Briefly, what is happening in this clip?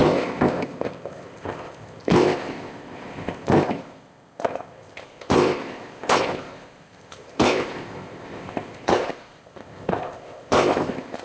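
Aerial fireworks bursting overhead.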